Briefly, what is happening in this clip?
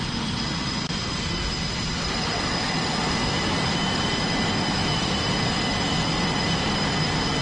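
F/A-18 Hornet jet engines running loudly on a carrier deck as a jet taxis past.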